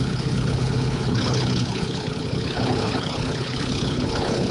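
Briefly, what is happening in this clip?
Tractor-driven PTO wood chipper at work: the tractor engine runs steadily under load while the chipper cuts branches. A rough crunching chipping noise rises and falls several times as bundles of brush are fed through the feed rollers.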